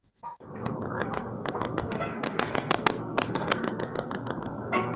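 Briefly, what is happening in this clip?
Charcoal scratching and rubbing across drawing paper while shadow areas are shaded in.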